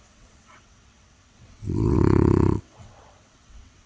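French bulldog snoring: one loud, fluttering snore about two seconds in, lasting about a second, followed by a couple of faint breaths.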